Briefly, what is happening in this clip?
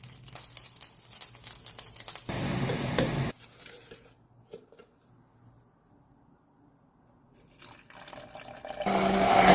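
Cooking sounds in short separate takes: food frying in an oiled non-stick pan, and liquid being poured, with quiet gaps between.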